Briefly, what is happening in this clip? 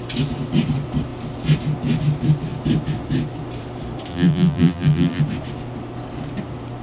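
A kitchen knife sawing into the rind of a whole watermelon.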